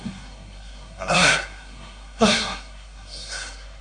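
A man's strained gasps and groans, the two loudest about a second and a half and two and a half seconds in, each falling in pitch, over a low steady hum.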